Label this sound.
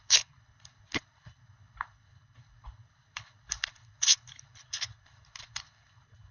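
Lego bricks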